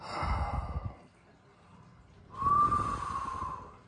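A man's heavy breathing while sitting neck-deep in ice water: two long, noisy breaths about a second and a half apart, the second with a thin whistle, as if blown through pursed lips against the cold.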